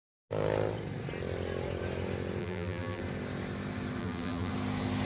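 Vehicle engine running steadily with a low, even hum, cutting in abruptly about half a second in.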